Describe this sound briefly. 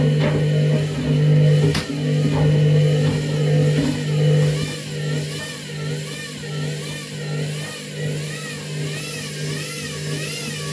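Front-loading washing machine running with a wet bath mat in the drum.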